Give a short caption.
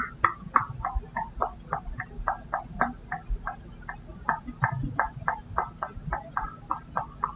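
Fast mouth clicks and pops made with the tongue and lips, close-miked.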